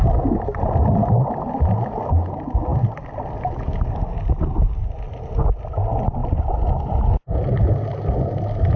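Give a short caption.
Underwater sea sound picked up with the microphone below the surface in shallow water: a continuous muffled rumbling and gurgling of moving water, with scattered faint clicks.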